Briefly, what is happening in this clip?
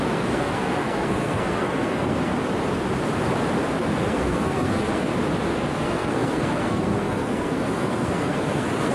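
Ocean surf breaking and washing up the beach, a steady continuous rush.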